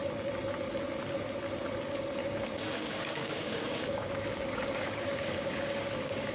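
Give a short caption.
Bullfrog pieces deep-frying in a wok of hot oil: a steady bubbling sizzle as the fried pieces are scooped out with a wire strainer, over a steady hum.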